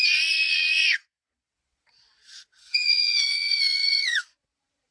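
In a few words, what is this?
scream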